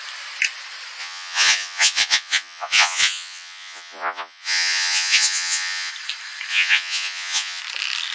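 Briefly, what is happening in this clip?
Car tyre rolling over and crushing small plastic objects and slime tubs: a string of sharp cracks, snaps and pops, some in quick clusters, over a thin gritty hiss with no low end.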